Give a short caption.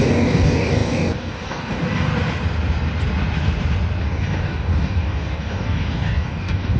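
Freight train rolling past, its railcar wheels rumbling on the rails.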